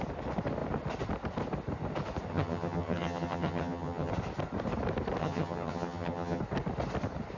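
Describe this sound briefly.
Diesel local train running at speed, heard from inside the carriage: a steady rumble of wheels and engine. Irregular wind buffeting on the microphone sits on top of it.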